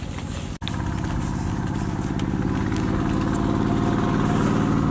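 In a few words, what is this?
engine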